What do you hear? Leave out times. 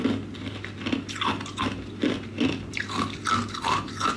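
A person chewing and crunching clear ice cubes.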